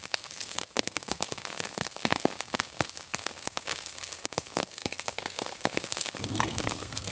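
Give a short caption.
An egg frying in oil in a small cast iron skillet, crackling and popping irregularly, with heavy rain pattering on the tarp overhead.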